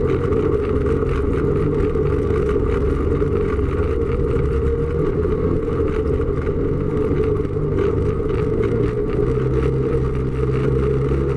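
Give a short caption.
Snowmobile engine running steadily under way along a trail.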